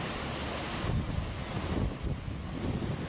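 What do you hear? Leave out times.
Waterfall rushing steadily, with wind buffeting the microphone in irregular gusts.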